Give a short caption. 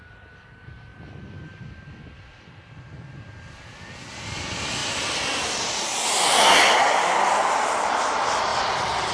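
Kingtech K80G2 model jet turbine running on diesel as the RC jet flies past.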